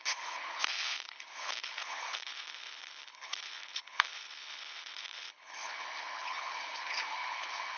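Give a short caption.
Electric arc welding a steel patch plate onto a rusted-out lawn tractor mower deck: the arc's crackling hiss, running in several stretches with short breaks between them.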